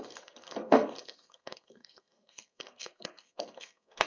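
Crinkly plastic wrapping bag around a new motherboard being unfolded and pulled open by hand: irregular crackling and rustling, densest in the first second, then scattered crackles.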